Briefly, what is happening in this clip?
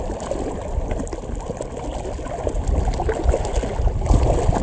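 Wind on the microphone over small waves lapping against a rocky lakeshore.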